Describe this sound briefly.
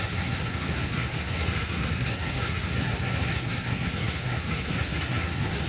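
An engine running steadily at a constant speed, with a heavy low hum.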